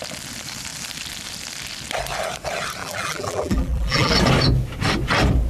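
Wooden shutter board scraping as it is slid open across a small window opening in a plank wall: softer rubbing first, then two loud rasping scrapes near the end.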